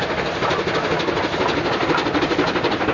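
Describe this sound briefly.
Hunslet Austerity 0-6-0 saddle tank steam locomotive working hard with a train of coaches, its chuffing growing steadily louder as it approaches.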